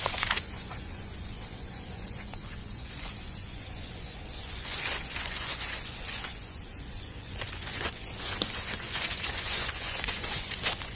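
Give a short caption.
Irregular rustling and crackling of leaf litter and undergrowth, over a steady high insect chirring.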